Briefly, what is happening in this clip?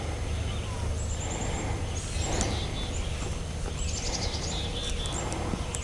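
Birds singing in the morning: many short high chirps and trills scattered through, over a steady low hum.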